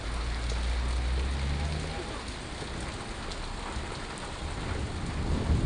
Aly., Ln., Sec., Xinyi Rd., Da’an Dist. - Thunderstorm
Thunderstorm, Traffic Sound
Da’an District, Taipei City, Taiwan